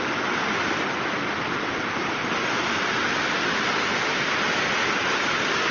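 Mountain stream rushing and splashing over boulders below a waterfall: a steady, even rush of water.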